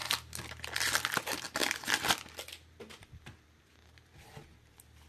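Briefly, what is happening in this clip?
A foil 2018 Bowman baseball card pack being torn open.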